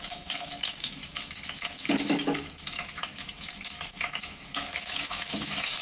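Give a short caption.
Whole spices (cumin seeds, dried red chillies, bay leaf, peppercorns) crackling and spluttering in hot oil in a nonstick kadai, stirred with a wooden spatula.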